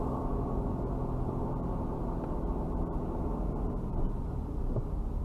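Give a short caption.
Road and engine noise of a moving car heard inside the cabin through a dashcam microphone.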